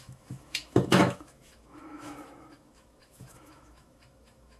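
Small metal clicks and clinks from handling a butane lighter as its insert slides out of the metal case: a few sharp clicks in the first second and a half, then faint light ticking.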